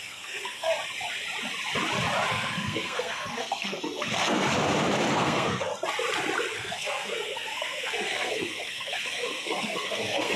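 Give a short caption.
Sea waves washing in over the rocks of a jetty.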